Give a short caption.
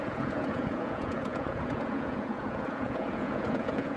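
Miniature railway passenger cars rolling along 7¼-inch gauge track: a steady rumble and hum of small steel wheels on rail, with scattered clicks from rail joints and points.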